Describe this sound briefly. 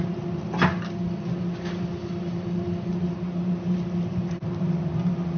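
Knife slicing cucumber by hand over a plate, a few short crisp cuts and taps scattered through, over a steady low hum.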